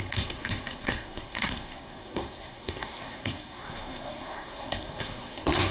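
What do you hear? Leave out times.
Fingertips poking and pressing shaving-foam slime in a thin plastic bowl, making irregular soft clicks and taps.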